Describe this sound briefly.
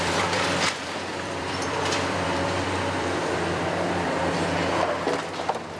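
Hitachi Zaxis 470 excavator's Isuzu six-cylinder diesel running steadily under working load, with a steady high whine from its hydraulics as it slews and works its grab.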